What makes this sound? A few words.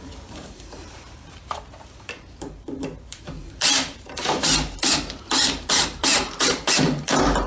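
cordless drill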